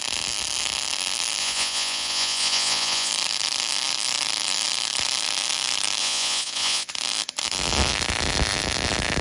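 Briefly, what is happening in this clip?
MIG welding arc crackling and hissing steadily while a vertical-down weld is run.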